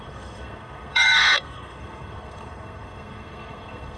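A crow caws once, loud and close, about a second in, a single harsh call lasting about half a second. Behind it runs the distant, steady rumble of the train's diesel locomotives working to hold the heavy train on the grade.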